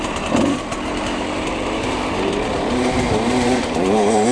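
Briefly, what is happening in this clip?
Dirt bike engines idling and revving, the pitch rising and falling with repeated throttle blips, more than one engine running at once.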